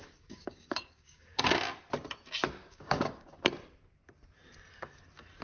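Irregular handling noise: a scatter of sharp clicks, knocks and light metallic clinks as tools and a work light are moved about, with a brief scraping rustle about one and a half seconds in.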